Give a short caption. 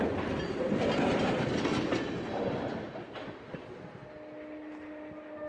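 Loaded propane tank cars of a freight train rolling past close by: a steady rumble of steel wheels on rail with clicks over the rail joints.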